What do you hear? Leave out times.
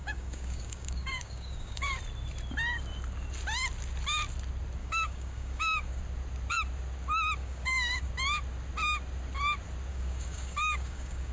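Animal calls.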